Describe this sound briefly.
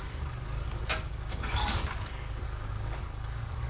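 A brand-new Ariens snowblower being pull-started over and over.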